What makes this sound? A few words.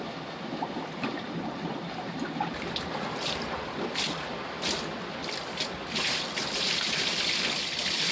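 toilet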